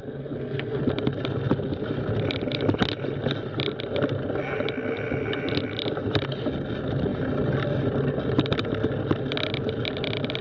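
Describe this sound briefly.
Knobby-tyred off-road bike ridden over a rough dirt trail: a steady running drone under frequent knocks and rattles from the ground.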